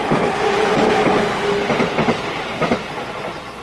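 Stainless-steel JR Central local electric train passing close by: wheels clacking over rail joints in quick pairs, over a steady tone.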